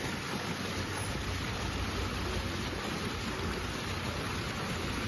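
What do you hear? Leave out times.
Steady rushing noise of rain and running floodwater, with a strong low rumble underneath.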